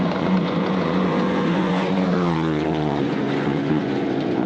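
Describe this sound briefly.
Mini bike engine running steadily.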